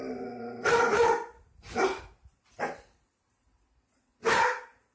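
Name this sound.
dog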